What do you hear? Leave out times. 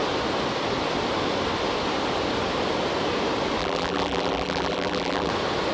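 Small waterfall spilling over a broad, low weir into a rocky river, with a steady, even rush of falling water.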